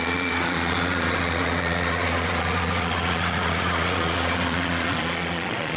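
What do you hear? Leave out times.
Sany hydraulic excavator's diesel engine running steadily while it digs mud out of a shallow flooded ditch.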